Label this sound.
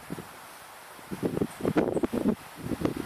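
golf drive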